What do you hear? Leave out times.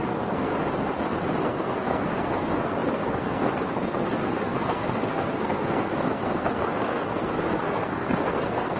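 Steady rushing noise of a road vehicle travelling at speed, tyre and wind noise with no clear engine note.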